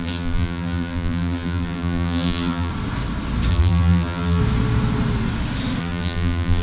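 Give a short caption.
Interior ride noise of a city bus on a wet road: a steady low rumble from the drivetrain and tyres, with a few short sharp clicks and knocks from the cabin.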